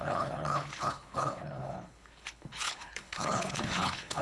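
Small dog growling playfully in short bouts while tugging on a toy in a game of tug. There is a lull in the middle, and the growling comes back louder near the end.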